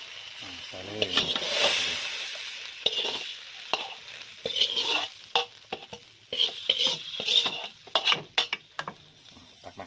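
A spatula scraping fried chili curry paste out of a metal wok into a pot: repeated irregular scrapes and clinks of metal on metal, with the paste sizzling.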